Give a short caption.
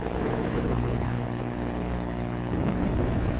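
FPV quadcopter's electric motors and propellers running, whining and rising and falling in pitch as the throttle changes, over a steady buzz.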